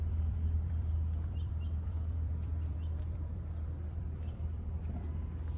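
Steady low rumble of city street traffic, with a few faint short high chirps about one and a half to two and a half seconds in.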